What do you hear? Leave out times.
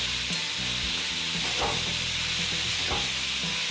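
Grated carrots sizzling in hot ghee in a kadhai while a spatula stirs and scrapes them around the pan.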